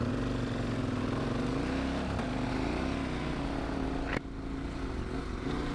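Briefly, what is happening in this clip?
Large adventure motorcycle heard from on board while riding a rutted sandy track: the engine runs continuously, its revs rising and falling with the throttle.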